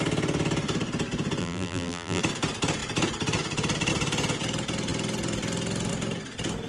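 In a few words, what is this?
go-kart engine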